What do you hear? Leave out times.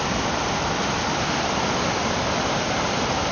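Natural freshwater waterfall.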